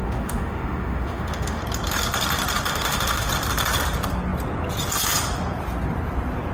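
Small carburetor parts clicking and rattling in a cut-down metal soda can as they are handled and picked through by hand, with a run of light clicks in the middle and a brief louder rattle about four and a half seconds in.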